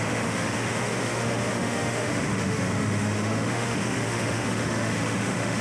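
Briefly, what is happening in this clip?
Restored Fiat AS.6 V-24 aero engine running steadily on a test stand, its spinning propellers and flaming open exhaust stacks giving a loud, continuous drone. The engine note steps up slightly a couple of times.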